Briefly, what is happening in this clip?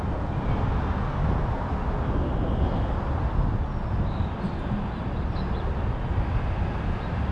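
Car driving: a steady low rumble of road, tyre and engine noise.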